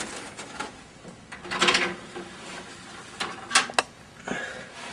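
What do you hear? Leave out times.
Scattered clicks and rustles of a portable CD player being handled.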